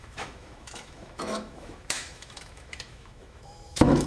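Oxy-acetylene welding torch lighting: a few light clicks and knocks, then about four seconds in a sudden loud whoosh as the acetylene catches, which carries on as the rush of the burning flame.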